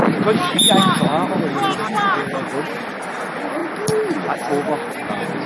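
Distant shouts and calls from players and spectators across an outdoor football pitch, with a short loud sound right at the start and a brief high tone about half a second in.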